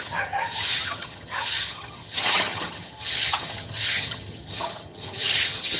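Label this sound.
broom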